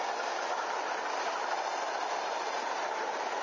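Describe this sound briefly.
ER2T electric multiple unit passing close by at speed, its wheels and running gear making a loud, steady rushing rumble on the rails.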